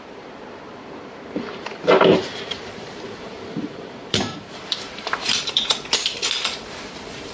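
Desoldering on a battery BMS board. There is a soft clatter about one and a half seconds in. A spring-loaded desoldering pump fires with a sharp snap near the middle, followed by a quick run of small clicks and taps.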